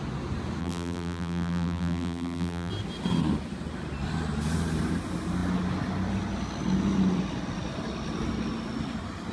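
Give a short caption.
Heavy trucks' diesel engines running as they drive past on the street, mixed with other traffic.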